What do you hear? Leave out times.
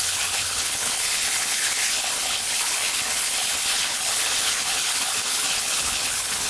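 Teriyaki-marinated chicken pieces frying in hot oil in a nonstick pan.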